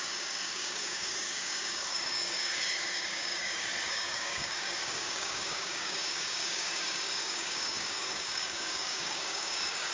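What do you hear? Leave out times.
Aircraft engines running on a carrier flight deck: a steady hiss with a thin high whine.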